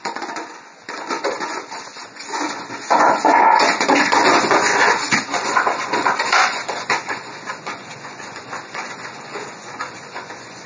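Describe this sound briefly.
Empty plastic water bottles crinkling and clattering on a tile floor as a puppy noses and pushes them, in irregular bursts with sharp clicks.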